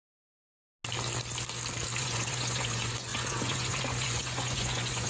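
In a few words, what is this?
frying eggs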